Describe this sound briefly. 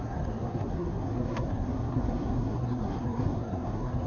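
Steady engine drone of a passing aircraft, several tones slowly gliding down in pitch over a low rumble and growing slightly louder.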